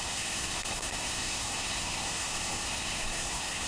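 A waterfall pouring and splashing close by, a loud steady rush of water. A few sharp knocks come about a second in.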